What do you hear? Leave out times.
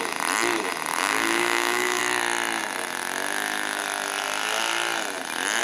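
Model airplane's K&B Torpedo .19 two-stroke glow engine running at high speed.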